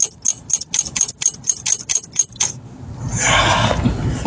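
Ratchet wrench clicking steadily, about four clicks a second, as a stuck AC compressor mounting bolt is backed out. The clicking stops a little under three seconds in, and a brief scraping rustle follows.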